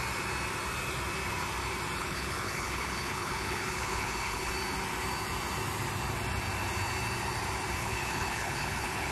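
DCK KQU160 electric paddle mixer running steadily under load, its spiral paddle stirring a thick cement-and-sand mortar in a plastic bucket. The motor and gearbox give an even high whine over a churning noise.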